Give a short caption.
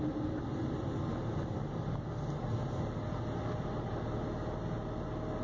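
Car with an automatic gearbox coasting down to a stop, heard from the cabin.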